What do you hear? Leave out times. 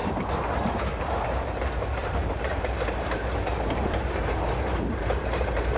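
Diesel-hauled passenger train passing close by: its wheels click over the rail joints as the coaches roll past.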